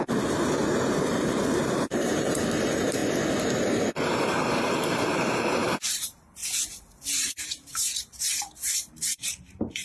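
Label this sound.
blowtorch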